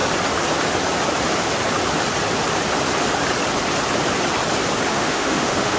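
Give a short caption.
Mountain stream running over rock ledges and small cascades.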